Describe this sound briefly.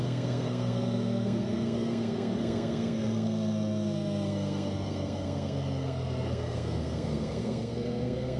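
A motorcycle engine heard from on board, its revs rising and falling through a run of bends. Long slow falls as it slows for the corners alternate with short rising pulls, three of which end in a sudden break.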